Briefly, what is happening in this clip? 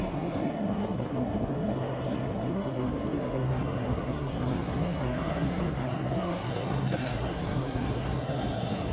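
Bombardier Dash 8 Q400's two Pratt & Whitney PW150A turboprop engines running at taxi power.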